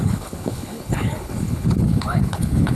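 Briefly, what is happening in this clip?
Distant voices over outdoor background rumble.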